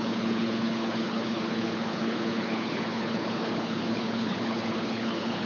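Steady machinery hum of a subway station platform: a low drone over an even hiss, with a faint high whine coming in near the end.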